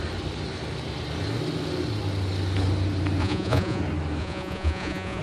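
A car engine running close by: a steady low rumble that swells through the middle and eases off, with a couple of short clicks.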